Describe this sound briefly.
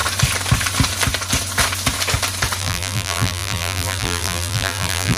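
Metal ladle scraping and knocking against a large iron wok in quick repeated strokes as rice is stirred and pressed flat, with hot oil sizzling underneath.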